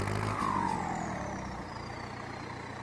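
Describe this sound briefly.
Kubota tractor's diesel engine with a modified loud exhaust of twin straight stacks, running steadily under load while it pushes dirt.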